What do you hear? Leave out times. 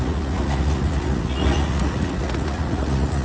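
City bus in motion heard from inside the cabin: a steady, low engine and road noise.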